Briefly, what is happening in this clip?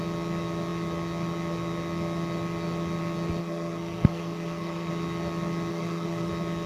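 Steady electrical hum with several fixed tones, and a few faint clicks.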